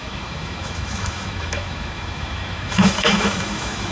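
Two sharp knocks a quarter second apart about three seconds in, from a bucket on a long pole being jolted up against the tree branch to shake a honey bee swarm into it. The rest is faint and steady.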